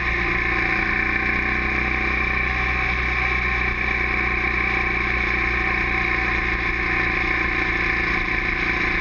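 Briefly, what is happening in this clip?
Motorcycle engine running steadily at cruising speed on the open road, with wind rushing past the camera.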